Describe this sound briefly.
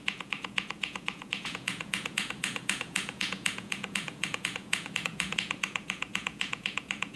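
Mechanical keyboard typing: a KBD67 Lite with a polycarbonate plate and lubed, filmed full-nylon linear switches.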